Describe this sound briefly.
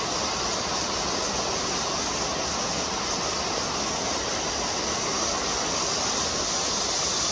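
Steady rush of running stream water.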